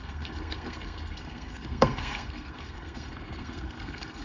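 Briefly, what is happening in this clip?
A metal spoon scooping thick chicken curry from a frying pan onto rice in a bowl.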